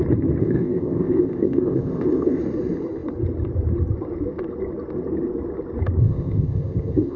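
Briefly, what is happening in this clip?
Underwater sound of a scuba diver breathing through a regulator.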